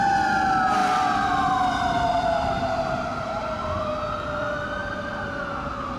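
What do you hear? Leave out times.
A Federal Signal Q2B mechanical siren on a fire engine winding down in one long falling tone.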